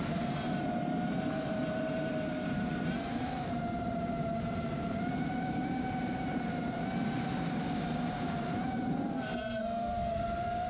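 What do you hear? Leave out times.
Brushless motors and propellers of an Eachine Wizard X220 FPV racing quadcopter in flight, heard from its onboard camera.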